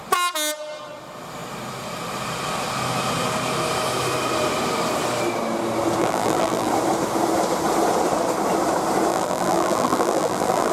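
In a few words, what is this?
freight train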